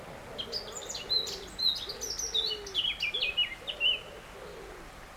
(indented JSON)
{
  "title": "Rue des Pélicans, Aix-les-Bains, France - Fauvettes",
  "date": "2022-07-12 11:30:00",
  "description": "Près du Sierroz allée Marcel Mailly, les fauvettes sont sans concurrence à cette époque, le niveau du Sierroz est très bas .",
  "latitude": "45.70",
  "longitude": "5.89",
  "altitude": "239",
  "timezone": "Europe/Paris"
}